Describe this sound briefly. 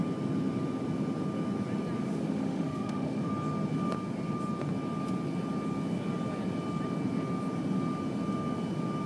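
Cabin noise inside a Bombardier CRJ1000 in flight: a steady roar of airflow and the rear-mounted GE CF34 turbofans, with a thin high whine held over it.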